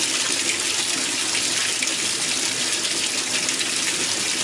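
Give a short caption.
Water pouring from the fill inlet of an Admiral (Whirlpool) belt-drive top-load washer into its tub as the diagnostic self test opens the fill valves.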